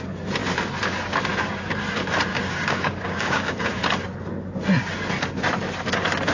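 Paper napkins crinkling and rustling, handled and crumpled to wipe up spilled sauce, in many quick crisp rustles with a short lull about two-thirds through.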